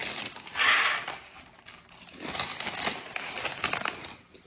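Crinkling of a plastic Doritos chip bag as a hand rummages inside it and pulls out a chip, in short irregular bursts.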